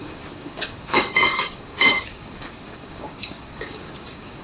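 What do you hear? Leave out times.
Metal spoon and fork clinking against plates and bowls while eating: about eight sharp, ringing clinks in three small clusters.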